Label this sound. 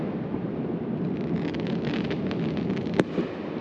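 fireworks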